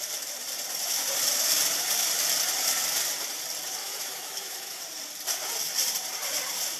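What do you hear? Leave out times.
Electric drive motors and gearboxes of an omni-directional-drive robot whirring as it drives across carpet, with a rattle from the frame; the sound rises and falls with the driving and drops briefly several times as the robot pauses.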